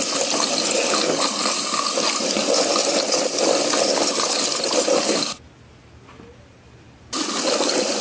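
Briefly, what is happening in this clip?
Tap water running steadily and splashing over the plastic cyclone assembly of a Dyson V6 vacuum held in the stream, draining into a sink.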